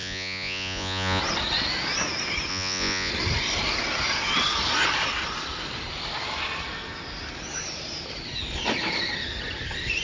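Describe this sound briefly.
Several RC cars racing on a dirt track, their motors whining high, rising and falling in pitch over and over as they speed up and slow around the corners.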